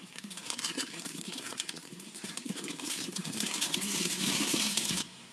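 Hundreds of fresh strawberries sliding off a large metal platter and splashing into a pot of water: a dense rush of small splashes and knocks that grows louder, then cuts off abruptly near the end.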